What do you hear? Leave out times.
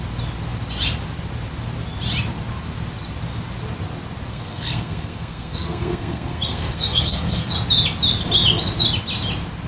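Small birds chirping: scattered single high chirps.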